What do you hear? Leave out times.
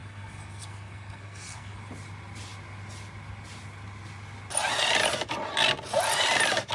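Hand filing of stainless steel frets on an ebony guitar fretboard.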